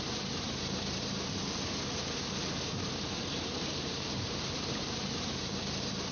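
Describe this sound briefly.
Heavy tropical downpour: a dense, steady rain hiss pouring onto flooded pavement.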